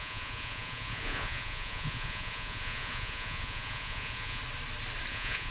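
Frozen peas and diced vegetables sizzling steadily in a hot stainless steel pot over high heat.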